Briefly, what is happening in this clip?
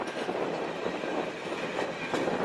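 Long freight train of empty hopper wagons rolling past close by: a steady rumble with wheels clacking over the rail joints throughout.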